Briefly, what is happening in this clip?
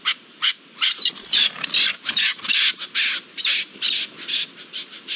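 Iberian lynx lapping water from a trough.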